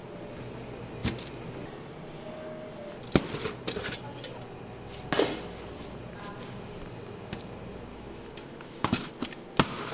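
Scattered knocks and clicks of hands-on work in a bakery, over a steady background noise.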